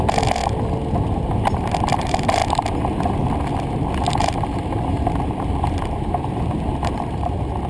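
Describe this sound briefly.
Bicycle ride heard through a bike-mounted action camera: a steady low wind rumble on the microphone with rolling noise from the ride, broken by a few short sharp rattles.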